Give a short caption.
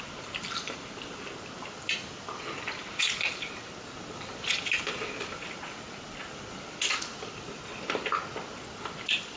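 Mouth sounds of eating chicken feet.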